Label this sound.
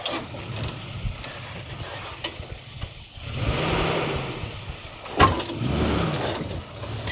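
car engine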